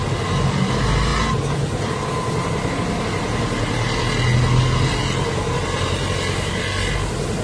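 Busy street traffic: motor vehicles and motorcycles running and passing, with the hiss of a water jet spraying motorcycles at a roadside bike wash.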